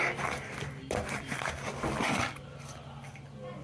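Fingers poking and squishing soft glitter slime in a plastic tub, with sharp little pops about a second in and again just after two seconds, then quieter handling as the slime is lifted and stretched.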